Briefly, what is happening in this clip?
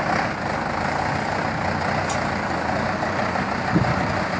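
Diesel engine of a loaded three-axle dump truck running steadily at low speed as it manoeuvres into position to tip its load of earth.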